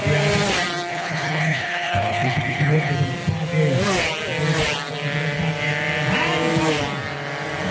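120cc underbone racing motorcycles going past one after another at high revs, engine pitch sweeping up and then dropping as each passes close, with passes about a second in, around four and five seconds in, and near seven seconds.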